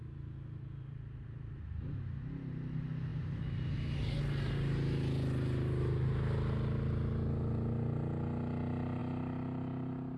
stolzembourg, rue principale, motorbike
A motorbike passing by on the road to Vianden.
Stolzemburg, Hauptstraße, Motorrad
Ein Motorrad fährt auf der Straße nach Vianden vorüber.
Stolzemborg, rue principale, motocycles
Une moto roulant sur la route en direction de Vianden.
Project - Klangraum Our - topographic field recordings, sound objects and social ambiences
Putscheid, Luxembourg, 9 August, ~23:00